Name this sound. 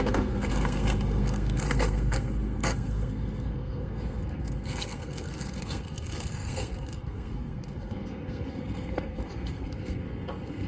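vehicle, coffee equipment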